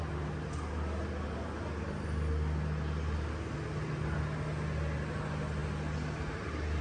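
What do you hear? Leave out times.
Motor vehicle engine hum: a low drone that swells and drops back several times over a steady background of noise.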